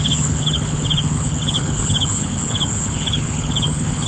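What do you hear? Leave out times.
Insects chirping in a field: a steady high-pitched buzz with a rhythmic series of quick chirps repeating without a break. A low steady hum runs underneath.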